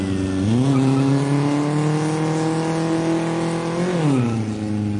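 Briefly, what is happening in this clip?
Volkswagen's engine held at high revs for a burnout over the hiss of spinning tyres.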